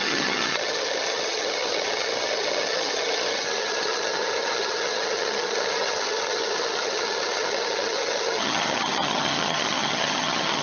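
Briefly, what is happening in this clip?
Sukhoi Su-57 fighter's twin AL-41F1 turbofan engines running on the ground, a steady loud jet noise with a high whine.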